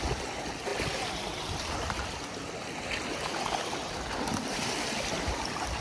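Steady rushing of a river rapid.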